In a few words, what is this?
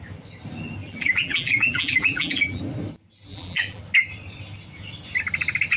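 bulbul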